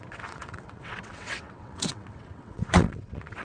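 Light handling noises and a few soft knocks, then one loud thump about two and a half seconds in.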